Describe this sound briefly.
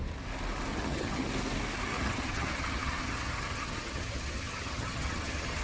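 Christ Cadis C17 rollover car wash in its brush polishing stage: the rotating wash brushes and machine run against the car with a steady, loud mechanical wash noise over a low hum.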